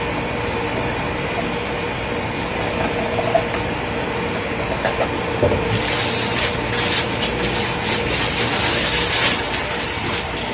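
Plastic packaging crinkling and rustling for several seconds from about halfway in as an item is unwrapped. Before that come a few sharp handling clicks and knocks, all over a steady background rumble.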